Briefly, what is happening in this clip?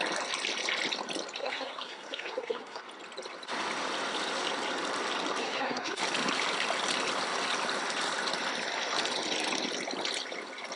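Water streaming and splashing steadily from a sprayer over hair during a salon hair wash.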